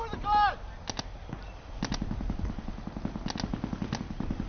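Paintball markers firing: sharp pops, several in quick pairs, and from about two seconds in a fast continuous rattle of rapid fire. A shout trails off at the start.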